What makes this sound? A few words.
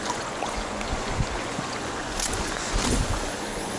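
wading footsteps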